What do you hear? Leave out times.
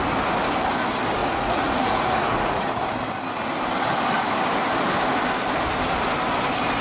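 CSX manifest freight train rolling past, a steady loud rumble and rattle of wheels on the rails.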